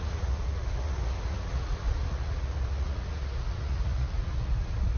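Sea waves washing and breaking over shoreline rocks, heard under wind buffeting the microphone: a steady low rumble with a hiss of surf.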